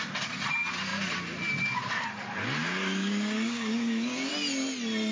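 BMW E36 Compact rally car sliding through a dusty bend, its tyres scrabbling and skidding. About two and a half seconds in its engine revs up sharply and stays high as the car accelerates away, the pitch wavering.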